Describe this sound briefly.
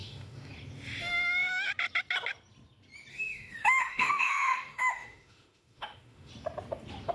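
Rooster crowing repeatedly, about five crows.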